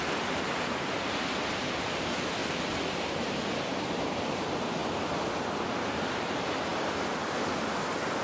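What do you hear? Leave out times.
Ocean surf breaking and washing up a sandy beach: a steady rushing noise that does not let up.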